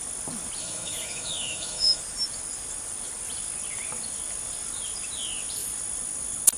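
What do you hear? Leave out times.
Steady high-pitched insect chorus, with scattered bird calls.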